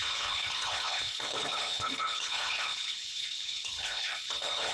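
Crushed unpeeled garlic sizzling as it fries in hot oil in a wok, being cooked until golden, while a metal spatula stirs and scrapes it around the pan with many short scraping strokes.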